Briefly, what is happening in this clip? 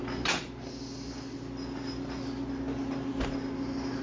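A steady machine hum, as from a household appliance running.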